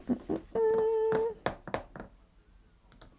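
Scattered light clicks and knocks of handling, with a short steady tone held for under a second about half a second in.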